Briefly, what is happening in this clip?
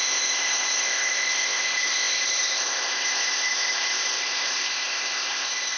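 Handheld hair dryer switched on.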